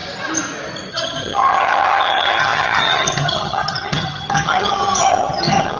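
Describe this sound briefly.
Basketball bouncing on a hardwood gym floor during play, with players' and spectators' voices echoing in a large hall.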